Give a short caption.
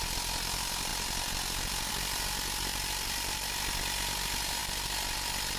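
Parkside PDSSA 20-Li A1 cordless impact driver, brushed motor on a 20 V 2 Ah battery, hammering continuously under load as it drives a long 6 × 200 mm screw into a pilot hole in a wooden beam.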